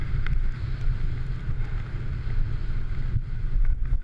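Wind buffeting an action camera's microphone as a Yeti SB66 mountain bike descends fast on a slippery, muddy forest trail: a steady low rumble over the hiss of tyres and the rattle of the bike. Two sharp knocks, about half a second in and near the end, as the bike hits bumps.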